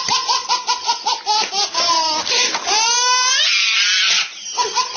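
A baby laughing hysterically in quick breathy bursts, about six a second. About three seconds in the laugh breaks into a high squeal that rises in pitch, followed by a breathy gasp, and then the quick bursts start again near the end.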